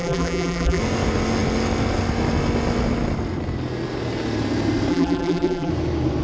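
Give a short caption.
A dirt-track Sportsman race car's V8 engine running at race speed, heard from inside the cockpit. The engine note climbs steadily down each straight.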